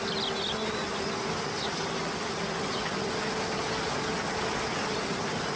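Quadcopter drone propellers buzzing steadily, with a few short high chirps near the start.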